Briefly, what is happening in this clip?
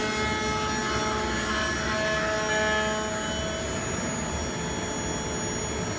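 ShopBot CNC router spindle cutting a wooden cutting board with a 2-inch insert carbide bit: a steady machine whine over cutting noise.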